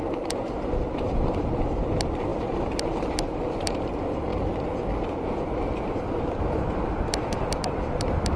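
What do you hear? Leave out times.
Bicycle, a 1997 Giant Iguana 650b commuter, riding at a steady cruising speed: a continuous rush of tyre and wind noise with frequent irregular clicks and rattles.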